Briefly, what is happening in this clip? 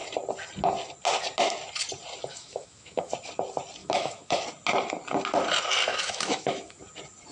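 Metal spoon stirring a stiff bait dough of ground fish pellets and egg in a plastic bowl.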